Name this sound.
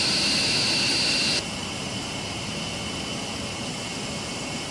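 jet engine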